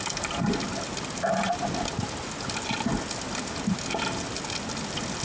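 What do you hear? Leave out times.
Underwater ambience: a steady hiss of water with irregular short clicks and knocks throughout.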